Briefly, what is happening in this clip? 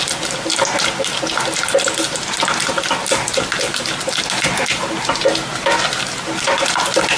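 Silicone spatula stirring and scraping thick caramel filling around a stainless steel pot: soft scrapes and small clicks against the pot.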